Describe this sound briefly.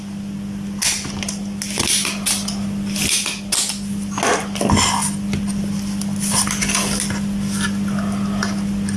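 A spring-loaded desoldering pump and a soldering iron at work on a circuit board, clearing solder from a broken joint before it is resoldered.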